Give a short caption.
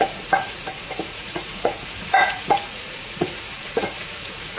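Chopped yard-long beans sizzling in hot oil with dried chilies and garlic in a frying pan, stirred with a wooden spatula that knocks and scrapes against the pan.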